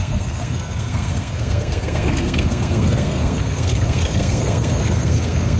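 Longtail boat engine running steadily with a low rumble, heard from aboard the moving boat.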